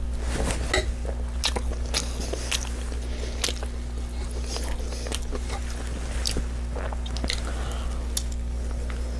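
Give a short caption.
A person biting and chewing Iraqi pacha, soft boiled sheep's tripe and offal, eaten by hand. Irregular wet mouth clicks throughout.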